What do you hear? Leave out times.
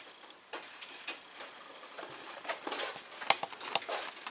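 Electrical wires, 12-gauge, being pushed and pulled through a metal box into a breaker panel.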